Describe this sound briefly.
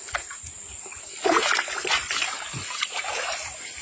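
Water sloshing and splashing against the side of a wooden canoe, with a few light knocks, as a rope is tied around the tail of a large fish in the water.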